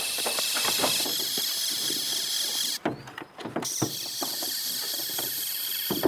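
Quick running footsteps on brick paving under a steady high-pitched tone, then hollow knocks from a plastic wheelie bin as a child climbs into it near the end.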